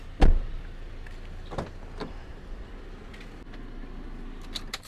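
Car door shut with one loud thump about half a second in, followed by a few lighter clicks and knocks as the doors are handled.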